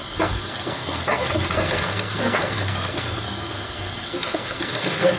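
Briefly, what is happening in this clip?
Industrial sewing machine with its motor humming steadily.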